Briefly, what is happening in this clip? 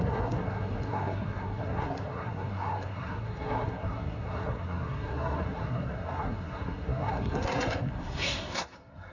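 Antique flywheel stationary gas engines running, a regular rhythmic mechanical beat over a low rumble.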